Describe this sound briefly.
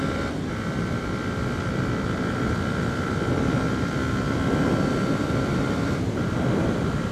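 Yamaha WR125X single-cylinder four-stroke supermoto running under way and gathering speed.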